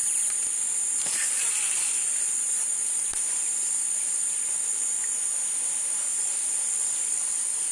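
Steady high-pitched chorus of insects. A single sharp click comes about three seconds in.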